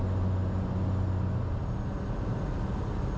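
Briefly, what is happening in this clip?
Cirrus SR22's six-cylinder piston engine and propeller droning steadily, heard inside the cockpit.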